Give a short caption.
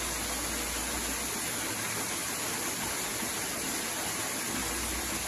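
A small stream spilling over rocks into a shallow pool, making a steady rushing hiss of running water.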